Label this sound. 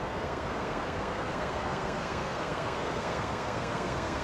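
river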